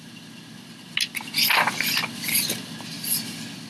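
A picture book's paper page being turned by hand: a small click just after a second in, then a brief rustle and slide of paper that trails off before the end.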